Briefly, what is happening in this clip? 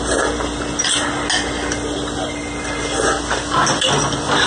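A metal utensil clinking and scraping against a glass bowl of noodle broth in scattered light taps while she eats, over a faint steady hum.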